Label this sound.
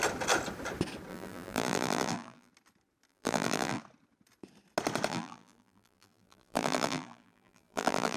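machine gun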